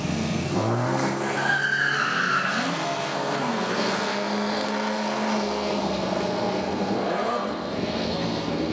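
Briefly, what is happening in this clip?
Diesel pickup truck engines running loud at the drag strip starting line.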